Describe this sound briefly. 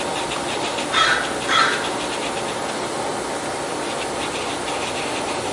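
Water brush scratching softly over textured watercolor paper in quick, repeated strokes, over a steady hiss.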